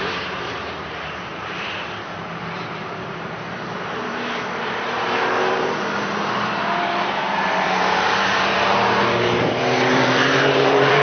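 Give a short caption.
Citroën Saxo rally car's four-cylinder engine revving hard up through the gears, its pitch climbing.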